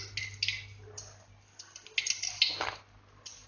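Nuggets frying in hot oil in a wok, crackling and sizzling with many small pops. The crackling dies down briefly about two and a half seconds in, then picks up again.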